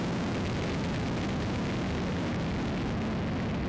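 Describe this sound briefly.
Reynard single-seater racing car at speed, heard onboard: its engine runs hard under a loud, steady rush of wind and road noise.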